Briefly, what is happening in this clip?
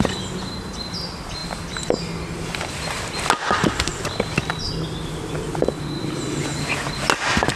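Hatchet splitting firewood rounds on a tree-stump chopping block: about fifteen sharp cracks of the blade biting and the wood splitting, irregularly spaced.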